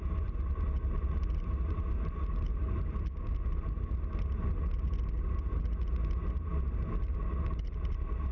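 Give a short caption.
Wind rushing over the microphone of a handlebar-mounted camera on a fast road-bike descent, a steady low roar. A steady high whine sits underneath.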